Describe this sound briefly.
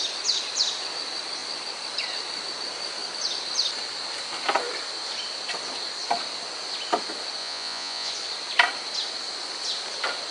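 Outdoor insect chorus: a steady high-pitched drone.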